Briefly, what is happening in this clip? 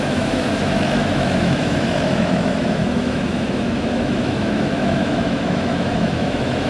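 Several dirt racing karts' single-cylinder clone engines running hard together in a pack, a steady buzzing drone that swells and dips slightly as the karts circle the track, heard in an indoor arena.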